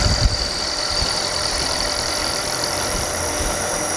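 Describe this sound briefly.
Milling machine running an end mill through a cast iron Chevy 292 six-cylinder cylinder head, cutting out the intake port area.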